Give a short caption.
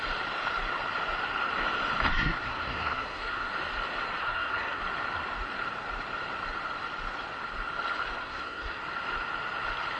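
Steady wind and sea noise on the microphone under a constant high-pitched hum.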